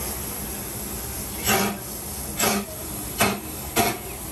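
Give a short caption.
Small steam locomotive starting off: a steady hiss of steam.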